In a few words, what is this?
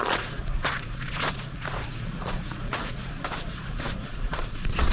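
footsteps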